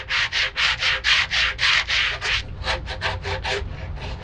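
Hand sanding of an epoxy-and-fiberglass rudder repair with sandpaper on a sanding block: a quick rasping back-and-forth, about four strokes a second. The strokes turn quicker and shorter after about two and a half seconds and are quieter near the end.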